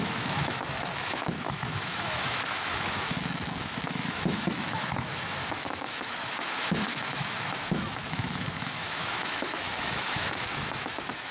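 Fireworks display: sharp bangs and crackles from aerial shells bursting, coming in clusters about three and a half to five and a half seconds in and again near the end, over a steady hiss.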